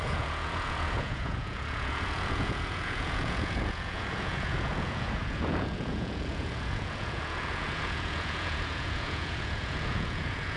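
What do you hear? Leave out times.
Motor scooter riding along a road: its small engine runs steadily under rushing wind and road noise.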